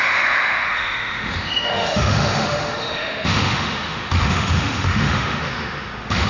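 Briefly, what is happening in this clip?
Basketballs bouncing on a hardwood gym floor in repeated thuds, with short high sneaker squeaks.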